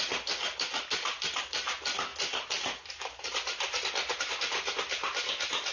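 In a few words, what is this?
cocktail shaker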